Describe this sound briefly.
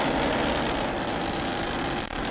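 SpaceX Starship SN9's three Raptor methane–oxygen rocket engines firing during liftoff and climb.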